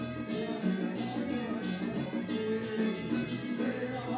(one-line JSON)
{"title": "Qingshui District, Taichung - Funeral", "date": "2013-05-12 14:37:00", "description": "Traditional funeral ceremony in Taiwan, Zoom H4n + Soundman OKM II", "latitude": "24.27", "longitude": "120.57", "altitude": "12", "timezone": "Asia/Taipei"}